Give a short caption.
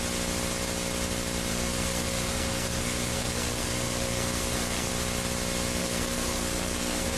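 Steady hiss and buzzing mains hum from the playback and transfer of an old VHS tape, with a faint high whine, unchanging throughout; the tape's soundtrack itself is silent under the title cards.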